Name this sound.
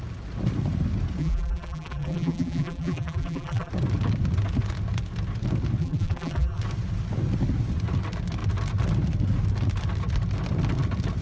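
rain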